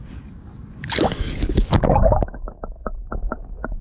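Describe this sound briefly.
A perch being released from a kayak: quiet lapping water.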